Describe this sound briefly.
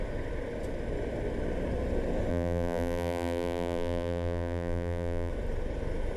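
Car driving on city streets: a steady low rumble of engine and tyre noise.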